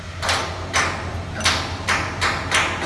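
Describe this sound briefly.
CO2 gas-shielded arc welding on a steel ship hull.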